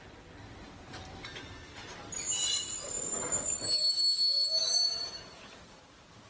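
Heritage passenger carriages rolling slowly with a low rumble, then a loud high squeal from the wheels and brakes for about three seconds as the train draws to a stop; the rumble ends about four seconds in and the squeal dies away shortly after.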